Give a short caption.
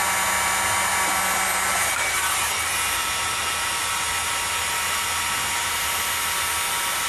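Electric heat gun blowing steadily, shrinking heat-shrink tubing over soldered wire splices.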